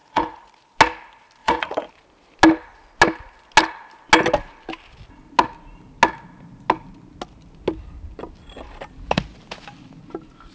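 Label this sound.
wood chopping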